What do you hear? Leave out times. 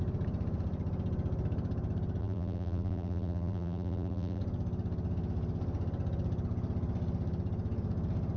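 A small boat's engine running steadily and loudly at an even speed, a constant low hum.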